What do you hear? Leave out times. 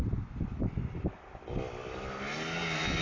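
Quad bike (ATV) engine approaching and accelerating.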